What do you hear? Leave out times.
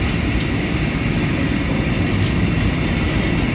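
A train running past on the track close by.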